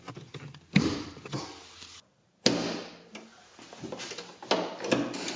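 Ford F-150 hood being opened: a sharp clunk about a second in as the hood release lever under the dash is pulled and the latch pops, then after a break another sharp clunk and several smaller knocks and rattles as the secondary latch under the grille is released and the hood lifted.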